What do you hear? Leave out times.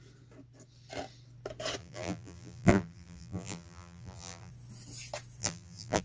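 Handling noise of a foil-wrapped trading card pack and its cardboard hobby box: scattered soft rustles and clicks as the pack is slid out and set down.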